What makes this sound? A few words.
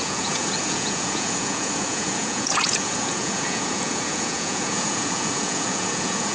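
fish splash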